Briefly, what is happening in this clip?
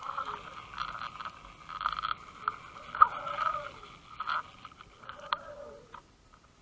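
Underwater camera rig dragging and bumping along a sandy bottom: irregular scraping, crunching and clicking.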